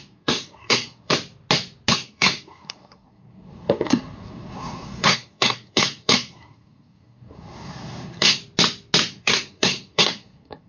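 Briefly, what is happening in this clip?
Hammer striking a white plastic pipe-collar driver, tapping a new rear main seal and its metal wear sleeve into the rear housing of an LB7 Duramax diesel.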